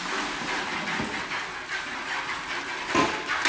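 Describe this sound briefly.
Milk being handled and poured between galvanised steel buckets.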